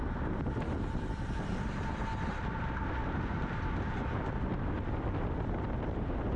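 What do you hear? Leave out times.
Wind rushing over a bike-mounted camera's microphone during road racing at about 25 mph, with tyre and road noise under it and a thin steady whine throughout.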